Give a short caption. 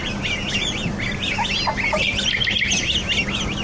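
Several domestic goose goslings peeping: a dense, continuous run of high, quick chirps.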